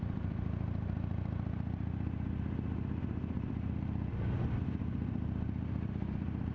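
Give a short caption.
Harley-Davidson Night Train's Twin Cam 88B V-twin engine running under way at low road speed.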